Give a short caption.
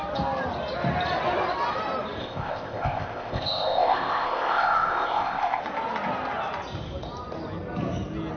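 Basketball game sound in a gym: a crowd shouting and cheering in swells, with a basketball bouncing on the hardwood floor.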